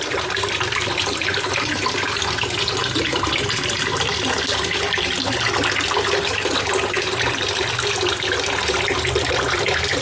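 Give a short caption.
Water from a fountain spout and a filter outlet pipe splashing steadily into a small fish pond.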